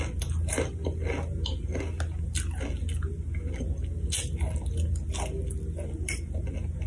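A person chewing crunchy snack chips close to the microphone: irregular crunches, the sharpest about four and a half and six seconds in.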